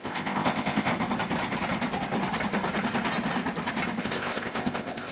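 Steam locomotive running fast and working hard, its exhaust chuffs coming in a rapid, even beat over a steady hiss. The sound fades in at the start and fades out near the end.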